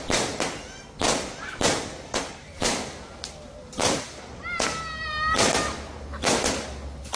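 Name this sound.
fireworks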